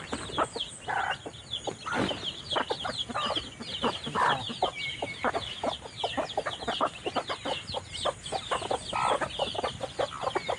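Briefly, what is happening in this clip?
A flock of free-range chickens clucking while their chicks peep, short calls crowding over one another without a break.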